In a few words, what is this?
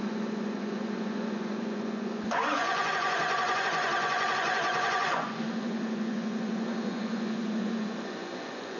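engine starter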